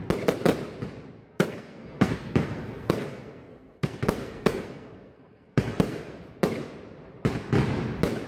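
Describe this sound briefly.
Aerial fireworks bursting in quick succession.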